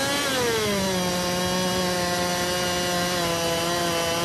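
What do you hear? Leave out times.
Ported Solo 7910 two-stroke chainsaw fitted with a Dolmar 681 cylinder cutting through a log: a few quick revs.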